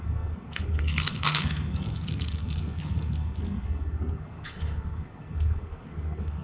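A smartphone in a loose plastic wrap being handled and turned over in the hands: crackling and clicking in clusters, busiest between about a half and two and a half seconds in, over a steady low hum.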